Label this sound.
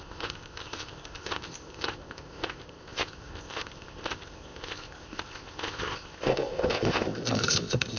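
footsteps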